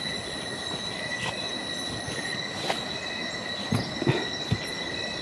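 Night insects, crickets among them, keeping up a steady high-pitched trill, with a few scattered knocks and rustles of someone moving through undergrowth.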